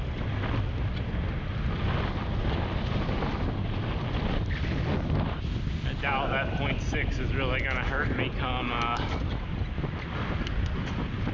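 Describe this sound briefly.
Wind buffeting the microphone of a camera riding on a moving bicycle: a steady low rumble.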